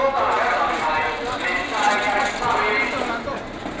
台北第一果菜市場, Taipei City - Walking in the Vegetable wholesale market
Walking in the Vegetable wholesale market, Traffic sound
Wanhua District, 萬大路531號, 6 May 2017